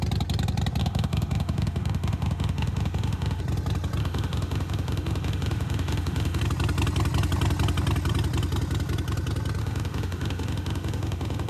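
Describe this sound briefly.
Harley-Davidson Sportster 1200's air-cooled V-twin running at a steady idle through a Vance & Hines aftermarket exhaust, with an even pulsing beat.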